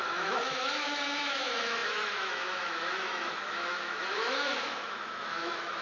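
Nitro-engined RC drift car's small glow engine running at high revs, its pitch swelling up and down several times as the throttle is worked through the drift. It is fitted with a MAD ISAKA exhaust muffler that keeps it fairly quiet.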